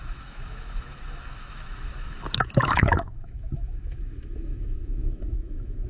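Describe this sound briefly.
Pool water sloshing and gurgling around a camera at the surface.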